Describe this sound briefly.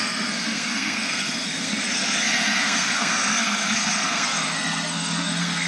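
Helicopter turbine engine spooling up.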